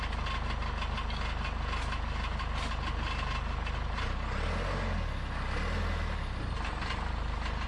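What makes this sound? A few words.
machine engine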